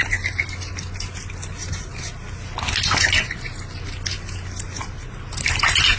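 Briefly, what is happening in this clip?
Duck dabbling its bill in a steel water bowl.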